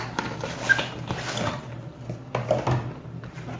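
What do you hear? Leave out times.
Cardboard box packaging being opened and handled: irregular scraping, rustling and light knocks as an inner box slides out of its sleeve.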